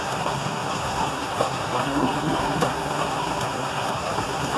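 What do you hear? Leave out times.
Steady rain falling during a storm, an even hiss with scattered sharper drop ticks.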